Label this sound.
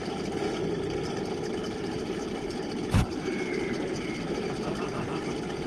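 RC tank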